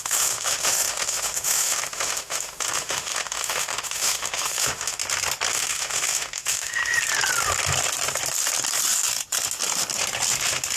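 Thin tissue gift-wrap paper crinkling and rustling as hands unfold and pull it open, a steady run of irregular crackles.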